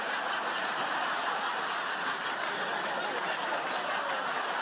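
Sitcom studio audience laughing, one long steady laugh from many people.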